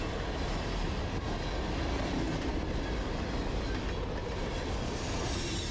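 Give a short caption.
Loaded freight cars of a long CSX freight train (tank cars, covered hoppers and boxcars) rolling past close by at about 42 mph, a loud, steady rumble of steel wheels on rail with rhythmic clickety-clack.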